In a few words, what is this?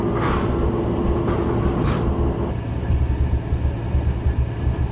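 engine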